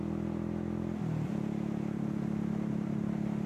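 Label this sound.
motorcycle engine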